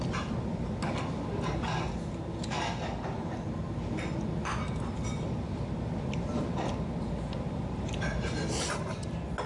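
Metal spoons and chopsticks clinking and knocking against ceramic bowls and plates while people eat: scattered short clinks, roughly one every second or two, over a steady low background noise.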